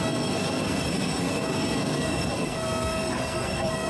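Steady whine and rush of a parked jet airliner, several high tones held over a broad roar.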